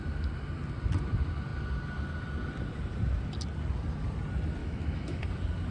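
Transit bus engine running nearby: a steady low rumble with a faint steady whine above it, and a few light clicks.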